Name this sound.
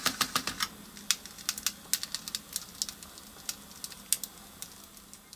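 plastic tray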